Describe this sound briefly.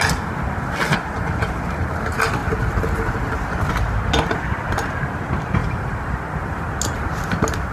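Kick scooter ridden on tarmac.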